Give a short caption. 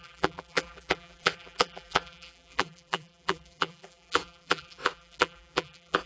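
Hatchet knocking into a log to start splitting it.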